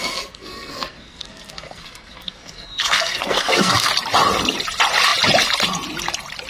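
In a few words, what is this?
water splashing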